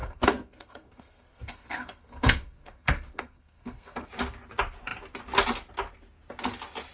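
Sharp plastic clicks and knocks as the shell of a Miele C3 vacuum cleaner is worked loose and pulled apart from its base. About a dozen separate clicks come at uneven intervals, the loudest about half a second in and about two and a half seconds in.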